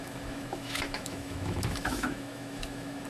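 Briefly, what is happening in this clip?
A few faint scattered clicks and small handling sounds as needle-nose pliers squeeze a plastic squeeze-type crimp connector shut on wire leads, with a steady low hum underneath.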